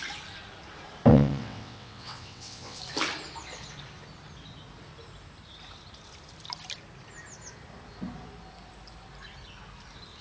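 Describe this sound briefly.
Wooden canoe paddle dipping and pulling through calm canal water, with drips and trickles running off the blade between strokes.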